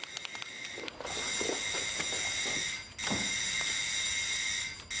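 Doorbell rung again and again: a rattling start, then a steady high ringing held for about two seconds at a time, three times in a row with brief gaps between.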